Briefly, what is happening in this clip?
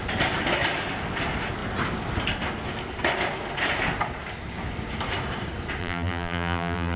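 Excavator demolishing a concrete building: the machine's engine running steadily under irregular clanking and crunching as its bucket works into broken concrete, rebar and falling debris.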